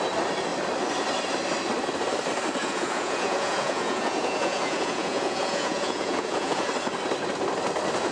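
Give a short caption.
Freight train cars rolling past at speed close by: a steady, loud rolling noise of steel wheels on rail with rapid clickety-clack from the wheels passing over the rail joints.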